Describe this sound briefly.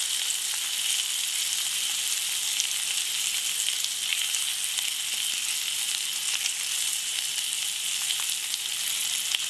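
Bacon rashers sizzling on a hot ridged grill plate.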